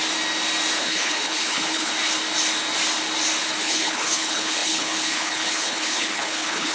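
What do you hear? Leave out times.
Shop vacuum running steadily with a whine, drawing sanding dust through a hose and vacuum sanding block while sandpaper is rubbed in strokes over a car body panel.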